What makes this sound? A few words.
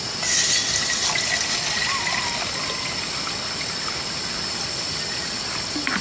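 pouring water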